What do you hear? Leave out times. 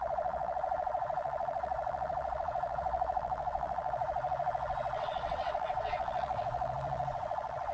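Fire engine's siren sounding continuously as one steady, loud tone, heard from inside the truck's cab, with the truck's engine rumbling low underneath.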